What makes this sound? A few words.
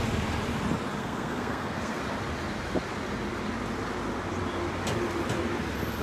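traffic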